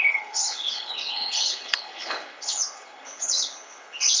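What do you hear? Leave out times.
Several munias chirping.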